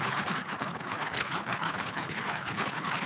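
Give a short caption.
Strong wind buffeting the microphone in loud gusts.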